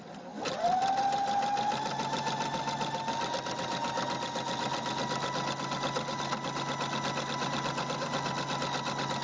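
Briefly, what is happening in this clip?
Electric sewing machine sewing a straight-stitch seam.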